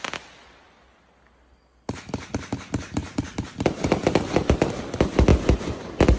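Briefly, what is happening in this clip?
268-shot consumer firework cake firing in rapid succession: quick launch thumps and bursting breaks, one shot after another.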